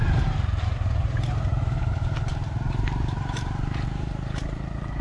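Motorbike engine running steadily, a low drone that fades slightly toward the end, with scattered faint clicks.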